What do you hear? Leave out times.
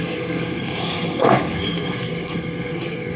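A plate clattering and knocking against a toughened-glass stovetop.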